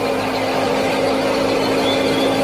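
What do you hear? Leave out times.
A motor running steadily with an even hum that holds one pitch throughout.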